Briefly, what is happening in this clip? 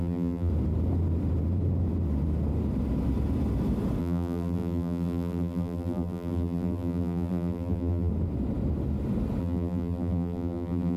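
Triumph Tiger motorcycle running steadily while being ridden, its engine a continuous low drone, with wind noise on the microphone.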